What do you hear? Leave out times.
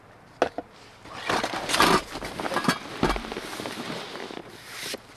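Camp gear being set down on a slatted bamboo table: a few sharp knocks.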